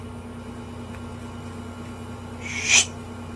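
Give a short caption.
Steady low electrical hum.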